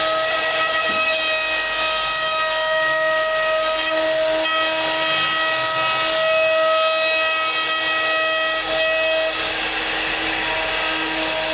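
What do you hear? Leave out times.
CNC router spindle whining steadily as its bit carves a relief pattern into a wooden board, with a constant hiss of cutting underneath. The whine breaks off briefly several times as the cut changes.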